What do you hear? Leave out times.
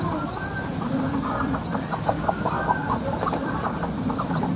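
Broody hen sitting on a clutch of eggs, clucking in short low calls. Quick, high chirping goes on steadily in the background.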